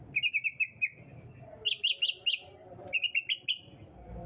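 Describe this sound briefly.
Yellow-vented bulbul (trucukan) giving loud, sharp "cuk cuk" calls in quick runs of two to four short notes, each note dropping slightly in pitch.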